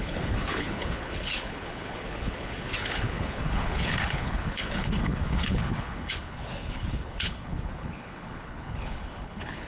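A shovel digging into loose dirt, with a handful of short scrapes and knocks spread through, over a steady low rumble.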